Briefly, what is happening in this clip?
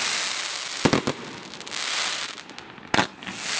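A 1.2-inch, 100-shot fireworks fan cake firing.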